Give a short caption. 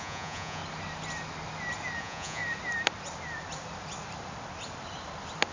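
Outdoor background ambience.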